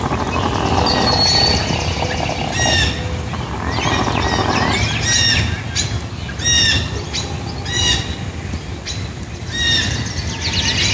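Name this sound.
songbird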